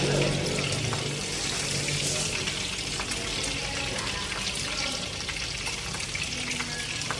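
Chili-marinated climbing perch frying in oil in a nonstick pan: a steady sizzle with fine crackles.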